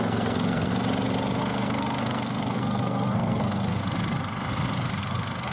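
Snowdog motorized dog sled's small four-stroke engine running steadily as it tows a sled across the ice, growing quieter as it pulls away.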